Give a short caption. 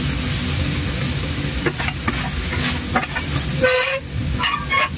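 Chicken and kimchi sizzling in a stainless steel pan while a wooden spatula stirs them, with scattered knocks and scrapes of the spatula against the pan, over a steady low hum.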